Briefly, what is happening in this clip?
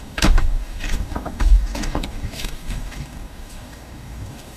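Handheld craft paper punches clacking as shapes are punched out of paper, with paper rustling and tools knocking on a wooden tabletop. The sharp clicks come irregularly.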